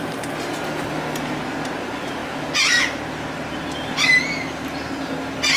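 A bird calling three times: short calls about a second and a half apart, the last near the end.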